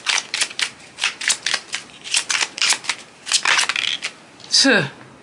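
A deck of tarot cards being shuffled by hand: a quick run of crisp card clicks and slaps, a few a second. Near the end comes a short, louder sound that slides down in pitch.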